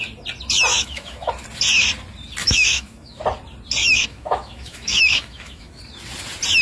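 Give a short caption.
A fledgling songbird calling: more than a dozen short, high chirps that sweep downward, in two runs.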